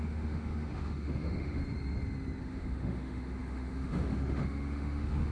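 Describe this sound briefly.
Triumph Street Triple three-cylinder motorcycle engine running on the move.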